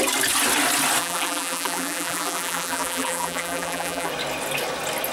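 Push-button toilet flushing as a test of its newly fitted flush valve: water rushes from the cistern into the bowl, starting suddenly with the button press and easing off slightly over the following seconds.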